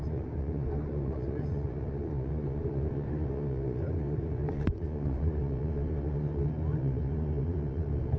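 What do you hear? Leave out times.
ATR 72 turboprop engine and propeller heard from inside the cabin while the aircraft taxis after landing: a loud steady drone with low humming tones.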